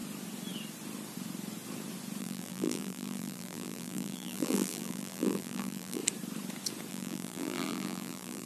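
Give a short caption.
Mother cat purring steadily and softly while nursing her newborn kittens, with a few brief soft bumps.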